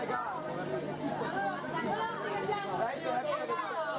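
Several people talking at once, a babble of overlapping voices with no single clear speaker, over a steady low hum.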